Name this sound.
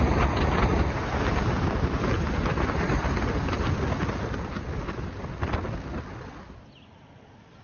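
wind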